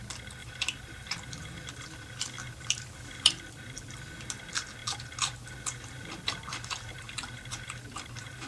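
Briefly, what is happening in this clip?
Close-miked chewing of soft, saucy chicken qorma.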